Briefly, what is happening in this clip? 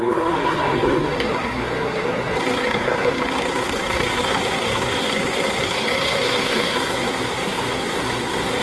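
Wood lathe running with a bowl gouge taking a pull cut along the outside of a green-wood blank: a steady motor hum under the even rushing noise of the cut. The gouge is slicing downhill to the grain with its wing and bevel support, the cut that leaves a clean surface needing little sanding.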